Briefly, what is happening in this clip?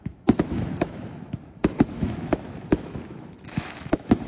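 Fireworks display.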